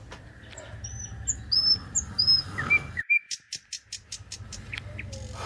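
Small birds chirping: a series of short, high chirps, then a quick, rapid run of sharp notes about three seconds in, over a low steady hum.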